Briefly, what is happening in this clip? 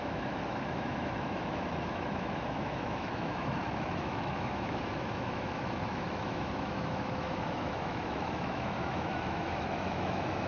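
Engine of a Volvo-chassis tri-axle coach running steadily as the bus pulls slowly away on departure.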